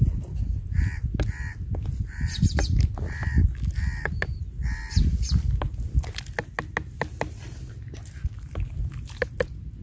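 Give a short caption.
Wooden ladle stirring and knocking against a clay pot of boiling soup, with scattered sharp clicks throughout.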